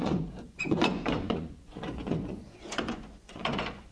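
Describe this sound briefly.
A car door glass with metal brackets glued on, knocking and scraping against the inside of the steel door shell as it is worked down into the door.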